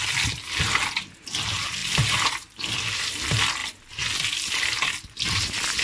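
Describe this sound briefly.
Hands squeezing and kneading wet minced-chicken momo filling, loosened with a little water, in a steel bowl.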